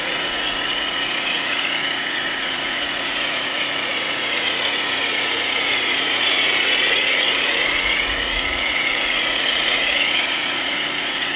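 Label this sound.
pressure washer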